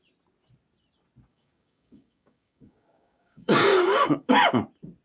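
A man coughs and clears his throat in two loud, harsh bursts about four seconds in, the first longer than the second. A few faint soft clicks come before them.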